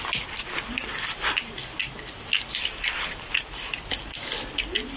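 Boston terrier puppy licking and eating out of a tin can: faint, quick, irregular wet clicks of its mouth working in the can.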